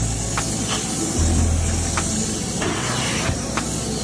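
Upholstery extraction hand tool spraying and sucking back cleaning solution as it is drawn over sofa fabric, a steady hiss over the extractor's low motor hum.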